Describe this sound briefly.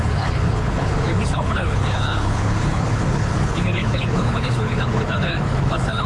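Tuk-tuk's small engine running steadily, with tyre and traffic noise, heard from inside its open-sided cabin while it drives.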